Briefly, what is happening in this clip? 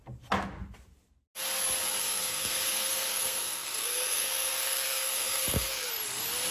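A sharp knock.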